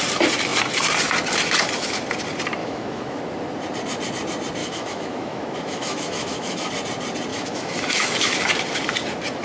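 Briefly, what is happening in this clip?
Small metal rod being sanded by hand on wet-and-dry abrasive paper.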